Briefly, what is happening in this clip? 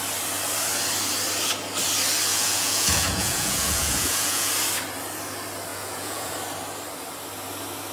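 Vacuum cleaner running steadily.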